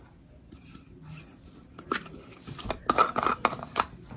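Plastic screw-on lid of a paint jar being twisted open by hand: a run of quick scraping clicks starting about two seconds in and lasting about two seconds.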